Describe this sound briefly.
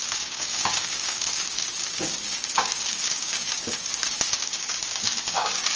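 Fried rice sizzling in a nonstick frying pan while it is stirred and scraped with a plastic spatula: a steady high sizzle broken by repeated scrapes and taps of the spatula against the pan.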